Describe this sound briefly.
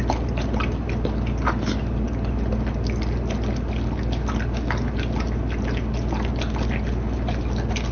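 A dog eating raw ground meat from a bowl: an irregular run of wet smacking and licking clicks.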